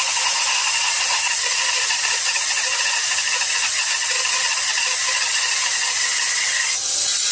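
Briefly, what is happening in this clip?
Homemade plywood band saw, its motor on a frequency drive set to full speed, cutting through a thick slab of stump wood: a steady whining hiss of blade and wheels in the cut.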